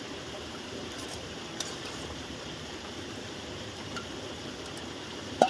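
A metal spoon clinks lightly against a metal bowl and pot as curry is ladled out, with a few scattered clinks. About five and a half seconds in comes a louder clack with a short falling squeak, then a couple of small clicks, over a steady background hiss.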